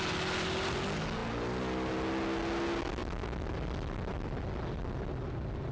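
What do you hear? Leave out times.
Side-by-side UTV engine running as it drives across a grass lawn, with loud wind noise over the microphone.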